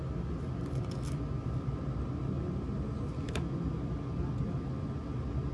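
Paper stickers being peeled off a sheet and pressed onto a paper planner page: a few small clicks and taps, the sharpest about three and a half seconds in, over a steady low room hum.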